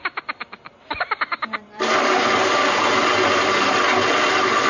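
A rapid stuttering pulse, about ten a second, for the first two seconds. Then an electric blender starts and runs steadily, blending a milky gulaman drink.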